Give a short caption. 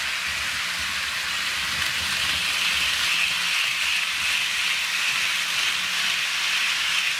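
HO scale model freight trains running on sectional track.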